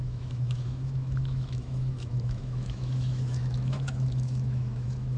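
Steady low hum of a boat engine idling, with a few faint clicks and scrapes from a fillet knife working a mackerel fillet on the cleaning board.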